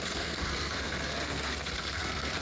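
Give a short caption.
Shallow rocky stream running steadily, a continuous rush of water.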